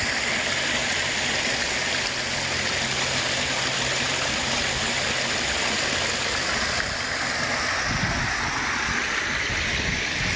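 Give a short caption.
Floodwater rushing and churning over rocks, a steady loud rushing noise from storm-swollen flow.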